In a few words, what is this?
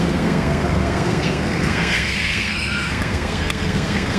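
go-kart engine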